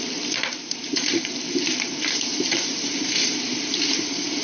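Bacon and mushrooms sizzling as they fry in butter in a pan, with a utensil clicking and scraping against the pan as they are stirred; a louder knock near the end.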